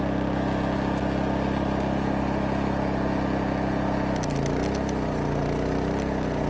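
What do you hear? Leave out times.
Petrol generator engine running steadily, loaded by a MIG welder on its maximum settings.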